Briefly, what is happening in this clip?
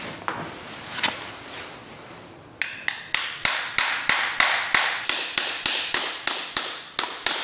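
A hammer tapping a steel sleeve used as a drift, driving a bearing onto a shaft of a manual gearbox.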